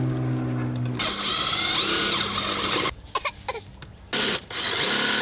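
Cordless drill/driver driving screws to fix an outlet box to the wall. A steady motor run sags slightly in pitch under load, then a noisier, higher-whining run follows. After a pause come several short bursts as the screws are snugged down.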